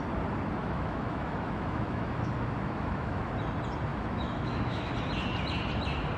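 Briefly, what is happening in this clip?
Steady road-traffic noise from a busy road, with three short bursts of high-pitched bird chatter.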